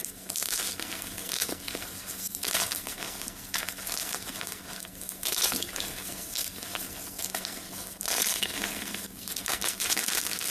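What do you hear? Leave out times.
White gym chalk crumbled and crushed by hand, blocks pressed apart and loose powder squeezed between the fingers: irregular dry crunches and crackles, some sharp snaps standing out.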